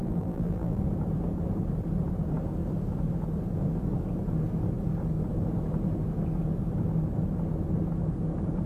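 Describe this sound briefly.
Vintage sedan driving, its engine and road noise heard as a steady low rumble from inside the cabin.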